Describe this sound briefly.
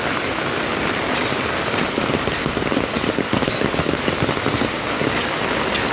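Heavy rain falling steadily on a wet paved lane, a dense even hiss.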